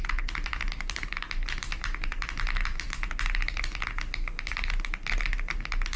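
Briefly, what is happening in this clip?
Typing on an Akko ACR Pro Alice Plus keyboard fitted with lubed Akko Vintage White linear switches: a dense, steady stream of keystrokes.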